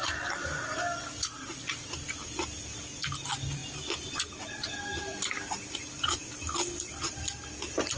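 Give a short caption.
Chickens clucking now and then in the background, over close-up eating sounds.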